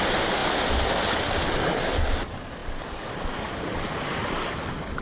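Small waves washing in the surf with wind buffeting the microphone and a couple of low thumps. The noise changes abruptly about two and a half seconds in.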